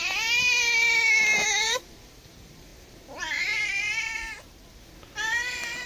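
A cat giving three long, drawn-out meows, each a second or more long.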